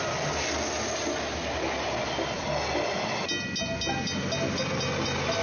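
Diesel freight trains passing railway level crossings while the crossing bells ring. About three and a half seconds in, the sound cuts abruptly to another crossing, where rapid, evenly spaced bell strokes ring over a KiwiRail diesel locomotive running past.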